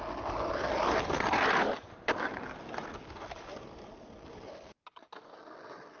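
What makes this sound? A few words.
skateboard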